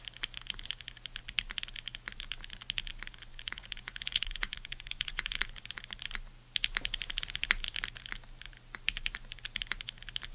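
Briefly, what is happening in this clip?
Fast typing on a Keycult No. 2/65 custom mechanical keyboard: a dense, continuous stream of keystroke clacks.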